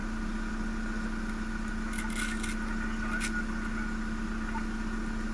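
4x4 van engine running steadily at low speed, a constant drone with a steady hum. A few brief ticks come in around the middle.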